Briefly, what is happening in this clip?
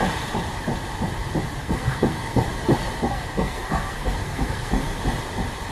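Whitewater rushing around a river-rapids ride raft.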